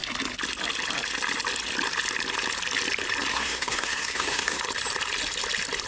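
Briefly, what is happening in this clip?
Water from an outdoor tap pouring steadily into a large steel basin of water, with hands stirring and splashing through the water as peeled kiwi fruit are rinsed.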